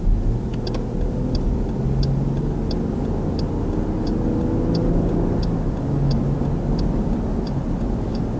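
Car turn-signal indicator clicking steadily, about one and a half clicks a second, stopping near the end, over the engine and road noise inside the cabin as the car accelerates up to highway speed, the engine's pitch rising.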